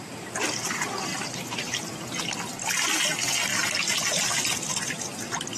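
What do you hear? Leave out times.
Water splashing and trickling off a small plastic chair lifted out of a shallow plastic kiddie pool.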